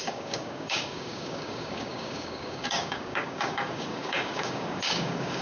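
Hand ratchet wrench turning the transmission oil-pan bolts: scattered sharp metallic clicks, singly and in small groups, the loudest one near the end.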